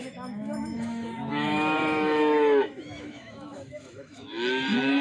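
A cow mooing twice, two long drawn-out calls. The first swells up and cuts off about two and a half seconds in; the second begins near the end and carries on.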